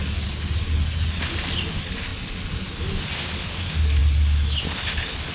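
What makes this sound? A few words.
spray can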